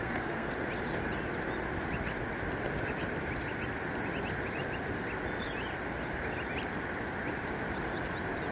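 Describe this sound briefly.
Waterfowl calling faintly over a steady background hiss, with short high chirps scattered throughout.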